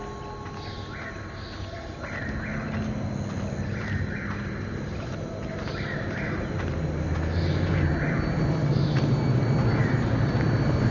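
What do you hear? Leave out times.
Outdoor woodland ambience.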